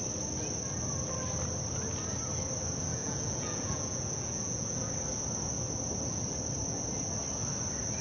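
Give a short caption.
Steady, high-pitched drone of a summer insect chorus.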